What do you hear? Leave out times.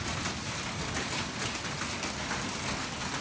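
Heavy rain pouring down steadily.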